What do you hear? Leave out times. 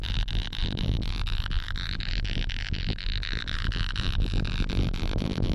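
Spirit box radio scanner sweeping through stations.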